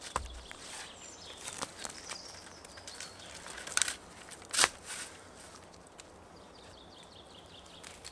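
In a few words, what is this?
wood knocks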